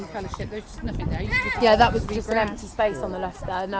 Efford Walk Two: Old folks home - Old folks home